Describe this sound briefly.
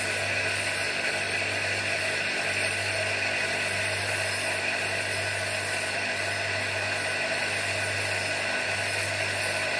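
Electric bench grinder running with a steady motor hum while a bacan gemstone is pressed against the spinning wheel and ground to shape, a continuous rasping grind over the hum.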